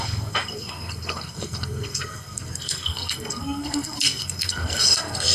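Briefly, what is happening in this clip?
Eating sounds: fingers mixing wet rice and dal on a steel plate, with irregular wet smacks and clicks, and chewing of handfuls of dal chawal.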